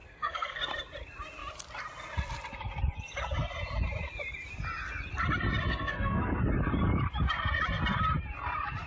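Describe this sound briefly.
Wild turkeys gobbling again and again.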